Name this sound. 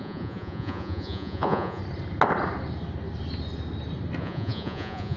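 cricket ball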